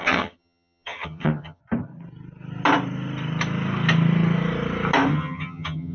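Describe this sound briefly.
Hand tools and loose metal parts clanking against a tractor's steel body while bolts are taken out: a few separate clanks first.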